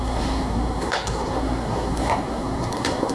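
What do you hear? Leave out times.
Basset hound eating a slice of pizza off a tile floor: a handful of short, sharp clicks and smacks as it chews.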